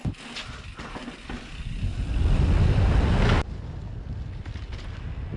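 Wind rushing over the camera microphone of a moving mountain bike, building to its loudest and then cutting off abruptly about three and a half seconds in, followed by a steadier rush of wind and rolling on asphalt. A single sharp knock just after the start.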